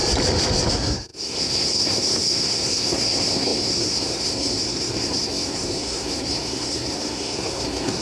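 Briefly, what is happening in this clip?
A steady, finely pulsing chorus of insects.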